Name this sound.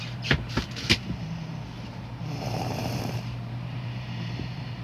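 snoring child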